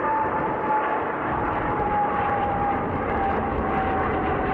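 Boeing 777's twin jet engines at takeoff power as it climbs out: a steady roar with a high whine that slowly falls in pitch.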